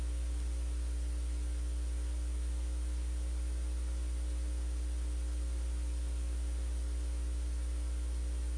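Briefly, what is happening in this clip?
Steady low electrical mains hum with hiss and a few faint steady tones, with no speech.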